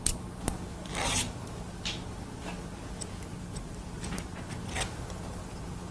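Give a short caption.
Hair-cutting scissors snipping hair in single, irregularly spaced cuts.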